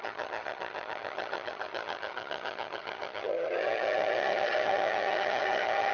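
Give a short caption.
Narrow-gauge K-36 Mikado steam locomotive 488 working toward the listener with a steady fast chuffing from its exhaust.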